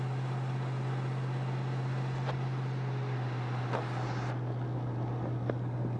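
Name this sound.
car engine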